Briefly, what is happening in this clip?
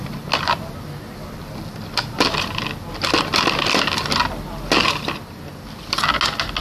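Plastic clicks, knocks and rattles from a toy side-loader garbage truck's lift arm, worked by hand as it raises and tips a plastic cart into the hopper.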